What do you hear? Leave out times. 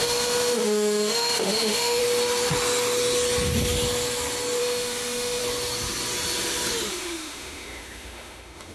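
Bissell PowerForce Compact Turbo (model 2690) upright vacuum running on carpet, a steady motor whine that dips briefly a few times, with a few clicks.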